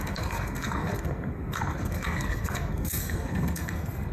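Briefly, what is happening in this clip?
Giant panda chewing peeled bamboo shoots close up.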